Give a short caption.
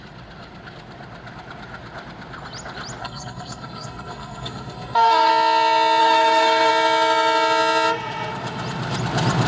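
ALCo WDG3a diesel locomotive approaching, its engine growing louder.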